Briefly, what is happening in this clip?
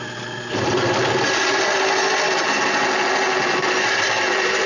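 A drill press starts up and runs with a steady hum.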